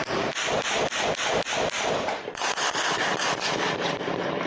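Gunfire in an exchange of shots: many shots in quick succession, some in rapid bursts, recorded on a mobile phone.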